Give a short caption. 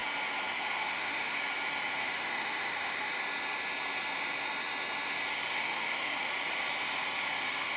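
Embossing heat tool running steadily, an even rush of blown hot air with a faint whine, as it melts embossing powder on card stock.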